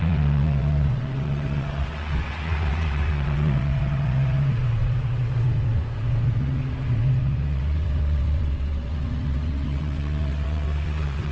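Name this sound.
car engine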